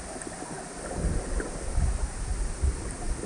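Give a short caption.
Muffled sloshing and surging of shallow seawater heard through an underwater camera's housing.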